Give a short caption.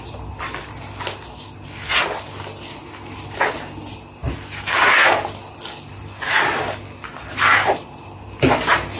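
Hands kneading soft, sticky enriched yeast dough in a bowl.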